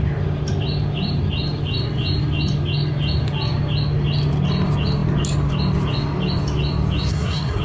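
High, even chirps repeating about three times a second over a low steady hum, with a few lower chirps near the end.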